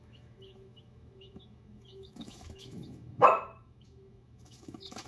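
Easter Egger and Barred Plymouth Rock chicks peeping, short falling peeps a few times a second. A dog barks once, loudly, about three and a half seconds in.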